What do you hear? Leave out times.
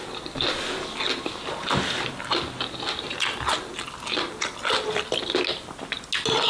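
A person eating seafood papaya salad with raw leafy greens close to the microphone: irregular crunching, biting and chewing.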